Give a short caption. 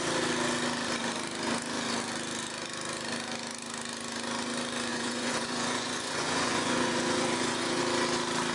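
Pulling garden tractor's engine running steadily and loudly while hitched to the pulling sled.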